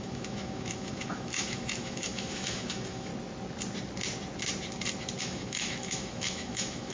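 X-Acto craft knife blade cutting through a polyethylene foam pool noodle, working around a traced circle: faint, crisp ticks that come irregularly, about two or three a second from about a second in.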